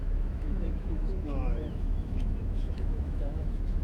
Seahouses breakwater, UK - Foghorn ... Seahouses ...
Foghorn ... Seahouses harbour ... air powered device ... open lavaliers clipped to baseball cap ... background noise ... voices ...